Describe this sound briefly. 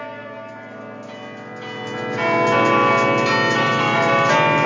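Church bells rung by hand, heard close up inside the belfry.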